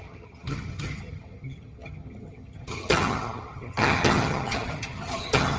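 Squash rally: a hard rubber squash ball struck by rackets and smacking against the court walls. It gives sharp, echoing hits about a second apart, and the loudest come in the second half.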